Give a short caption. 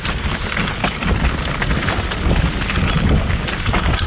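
A mountain bike being ridden down a rough enduro trail. Wind rumbles on the microphone, and the bike gives off irregular knocks and rattles as it goes over the ground.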